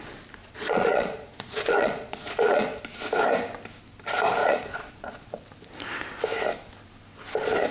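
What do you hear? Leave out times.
Dry onion skin crackling as it is peeled off with a knife.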